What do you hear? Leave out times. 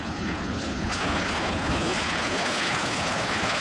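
Boeing 737 MAX 8-200's CFM LEAP-1B jet engines on landing.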